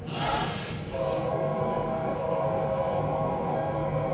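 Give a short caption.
Approaching CSX diesel locomotive rumbling low and steady.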